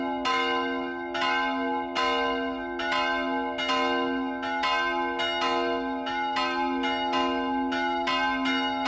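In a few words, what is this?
church bell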